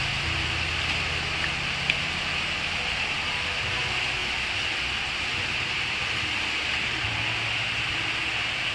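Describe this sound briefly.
Clay brick-making extruder machine running steadily, a continuous mechanical hiss over a low hum.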